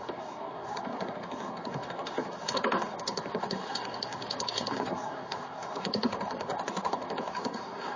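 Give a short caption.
Wire whisk beating cake batter in a glass bowl: a rapid, uneven clicking of the wires against the glass.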